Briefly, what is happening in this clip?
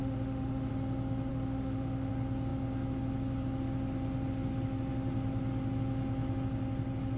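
A farm vehicle engine running steadily at a constant speed: an even, unchanging hum with no revving.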